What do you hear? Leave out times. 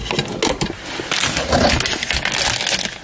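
Clicks, knocks and light rattles of a Mahindra XUV300's plastic interior fittings being handled inside the car's cabin.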